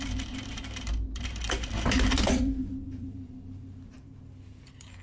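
Juki sewing machine running as it stitches a seam in light rayon, then stopping about two and a half seconds in; faint small handling clicks follow.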